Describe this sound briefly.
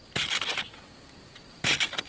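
A long knife shaving and splitting green bamboo into thin strips.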